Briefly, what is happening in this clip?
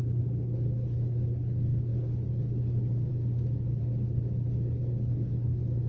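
A steady low hum, with faint soft ticks of a pen tip tapping dots onto paper.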